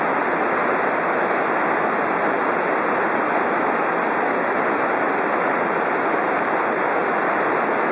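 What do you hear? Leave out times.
Waterfall cascading over rock: a steady, loud rush of falling water.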